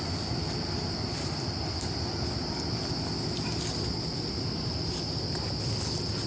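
Steady, high-pitched chorus of night insects, with a low rumble underneath.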